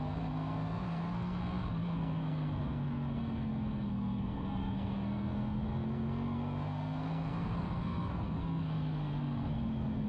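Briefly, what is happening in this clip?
Modified race cars running laps on a short oval, their engines loud throughout.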